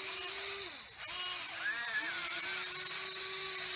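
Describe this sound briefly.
Small electric motors of a radio-controlled model excavator whining as it works, the pitch rising and falling with motor speed.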